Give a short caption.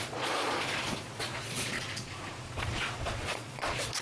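Soft rustling of clothing, scattered small clicks and knocks, and a few footsteps as a person gets up from a chair and moves close to a camera to check it is recording, over a steady low hum.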